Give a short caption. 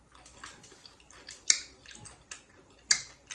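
A person chewing a mouthful of loaded tortilla-chip nachos close to the microphone: faint, irregular crunching and clicking.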